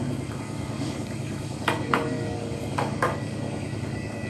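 Steel tea strainer knocking against a stainless steel bowl of soaking water: two pairs of light metallic clinks, each with a brief ring, over a faint steady hum.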